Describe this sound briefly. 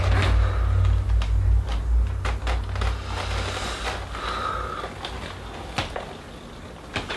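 A man's quiet breathing and small movements as he comes to.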